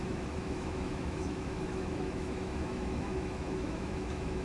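Yurikamome 7300-series rubber-tyred automated guideway train running at steady speed, heard from inside the car: an even running rumble of tyres on the guideway with a steady low tone from the drive.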